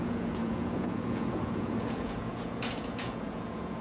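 Steady low hum inside a 113-series electric train car, with a faint steady tone. About three seconds in come two short clicks.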